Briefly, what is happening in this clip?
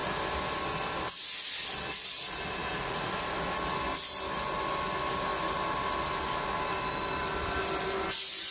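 Okuma CNC lathe running with its spindle turning: a steady machine hum made of several fixed tones. Over it come loud bursts of hiss.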